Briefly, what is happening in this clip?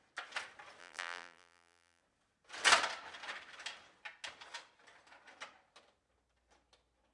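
Stiga Play Off table hockey game in play: hard plastic clacks and knocks of the player rods being pushed, pulled and spun, and the puck striking the figures and boards. The clacks come in quick runs with short pauses between them, and a few single knocks stand out.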